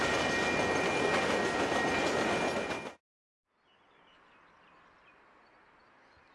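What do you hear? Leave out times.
A train running past close by: a loud rush of wheel and rail noise with a steady high squeal and faint rail clicks.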